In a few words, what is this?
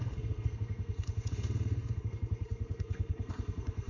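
engine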